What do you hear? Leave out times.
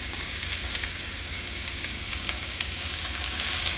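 Chopped spring onion and raw fish fillets sizzling in hot oil in a frying pan.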